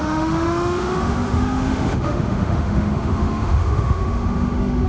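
Supercharged V8 of a C7 Corvette Z06 at wide-open throttle in a roll race from 40 mph, heard from inside the car, its pitch climbing steadily as it pulls hard.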